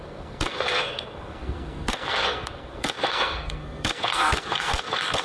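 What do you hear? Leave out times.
Ruger LC Carbine in 5.7x28mm firing about nine shots, each a sharp crack with a ringing tail.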